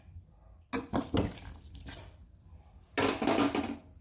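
Metal ladle stirring wet chopped vegetables in an aluminium pressure cooker, scraping and clinking against the pot in a few short bursts, the longest and loudest near the end.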